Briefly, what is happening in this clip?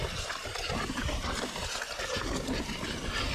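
Mountain bike descending a steep, rocky trail: the tyres crunch and rumble over loose stones and rock slabs, and the bike rattles with frequent sharp knocks. Irregular low buffeting, typical of wind on the microphone, runs underneath.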